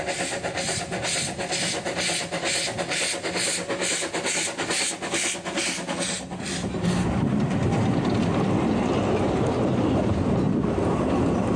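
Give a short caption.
Narrow-gauge steam locomotives working a passenger train.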